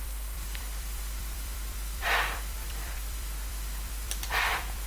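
Two breaths close to a microphone, about two seconds apart, over a steady low hum, with a faint click or two of a computer mouse.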